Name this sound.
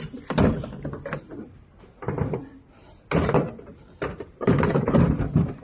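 knocks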